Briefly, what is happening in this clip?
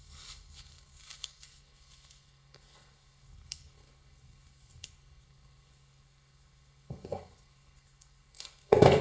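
Florist scissors cutting dried gypsophila stems.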